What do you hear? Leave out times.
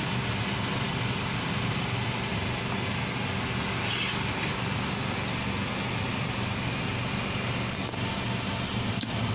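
Steady, loud mechanical drone with a low hum, with a few faint clicks.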